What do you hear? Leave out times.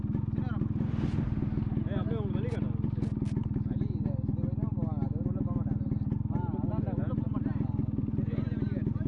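A motorcycle engine runs steadily close by while men's voices talk over it.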